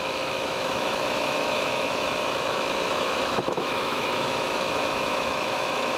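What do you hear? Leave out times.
Appion G5 Twin refrigerant recovery machine running steadily, its compressor drawing R-410A out of the air conditioner into the recovery tank late in the recovery.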